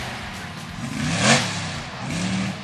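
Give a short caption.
Tube-chassis race buggy engines at full throttle on a mud course, the revs rising and falling as they drive.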